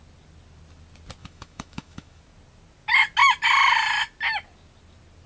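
Wild red junglefowl rooster crowing once, a short, clipped crow of about half a second in several linked parts, the last one brief. A quick run of about six sharp claps comes a second or so before it.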